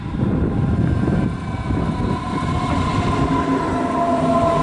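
Munich S-Bahn electric multiple unit pulling into the platform, a low rumble of wheels on rail with the electric drive's steady whine setting in and growing from about halfway through.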